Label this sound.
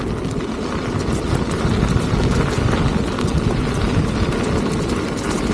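wind noise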